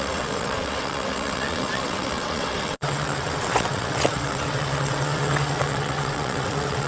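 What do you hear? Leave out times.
Boom truck engine idling steadily.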